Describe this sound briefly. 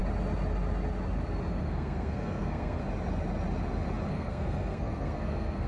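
V/Line N class diesel-electric locomotive's EMD two-stroke V12 engine running with a steady low rumble as it pulls slowly away, no horn sounding.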